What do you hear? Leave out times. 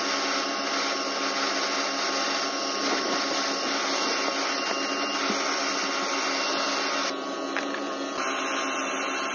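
Shop vac running, its hose nozzle sucking dirt and debris off a truck's cab floor and seat.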